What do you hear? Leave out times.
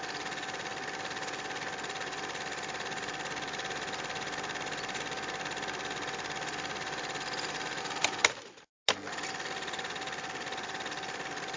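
Film projector running with a steady whir over hiss.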